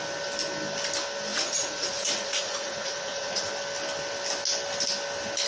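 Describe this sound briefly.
Eating noises: irregular small clicks and crinkles of paper wrappers being peeled from egg rolls and plastic forks on plates.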